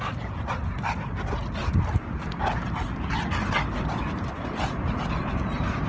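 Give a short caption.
Two dogs play-fighting, a large mastiff-type dog and a bulldog-type dog, making a run of short, irregular dog noises as they wrestle and mouth at each other.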